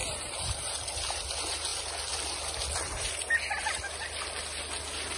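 Water jets of a small ground fountain spouting up and splashing down onto stone paving in a steady rush.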